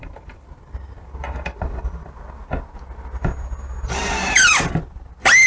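Ryobi cordless drill driving a screw into a wooden board in two short bursts of motor whine. The first burst drops in pitch as the screw bites and the second holds steady, after a few light knocks of handling the screw and board.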